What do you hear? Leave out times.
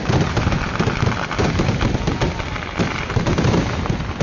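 A dense fireworks barrage: shells and firecrackers bursting one on top of another with no break, a constant rapid rattle of bangs and crackle.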